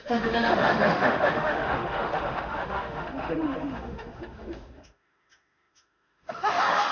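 Laughter that fades out about five seconds in, then a break of total silence before laughter starts again near the end.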